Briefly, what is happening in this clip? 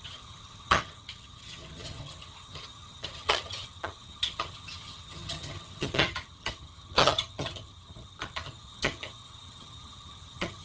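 Kitchen handling at a counter.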